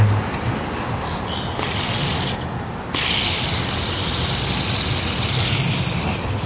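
Fidget spinner spinning on a fingertip, its ball bearing giving a faint, steady high whir that sets in about two and a half seconds in. A soft knock comes near the start.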